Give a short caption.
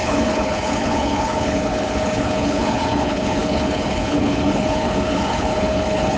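SUNBY Type 130-II meat-bone separator running steadily as it processes chicken necks, a loud even machine noise with a steady whine over it.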